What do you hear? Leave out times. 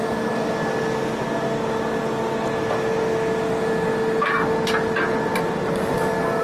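Steady electrical hum of workshop machinery.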